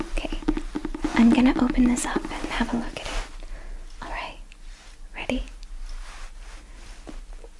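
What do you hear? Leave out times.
A soft voice humming a held note and whispering.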